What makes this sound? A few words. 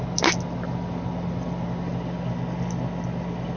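click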